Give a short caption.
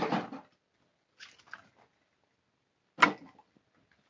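Split firewood knocking against wood as pieces are stacked onto a woodpile: a run of sharp, irregular knocks.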